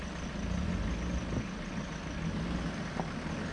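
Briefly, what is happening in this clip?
A motor vehicle's engine running steadily over a rough road, with a low rumble and continuous road and wind noise.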